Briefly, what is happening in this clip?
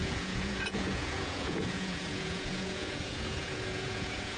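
CNC lathe running a face-grooving cut: a steady machine hum and whine under the hiss of flood coolant spraying onto the spinning workpiece.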